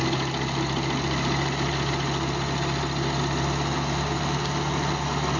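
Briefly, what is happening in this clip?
Vermeer 630 stump grinder's air-cooled engine running steadily as the cutter wheel works against a stump.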